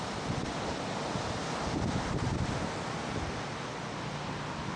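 Wind buffeting the microphone over a steady rush of surf, with a few low thumps about two seconds in.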